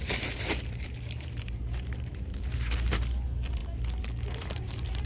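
Plastic wrap on packs of Angel Soft toilet paper crinkling and crackling as the packs are handled, loudest about half a second in, over a steady low rumble.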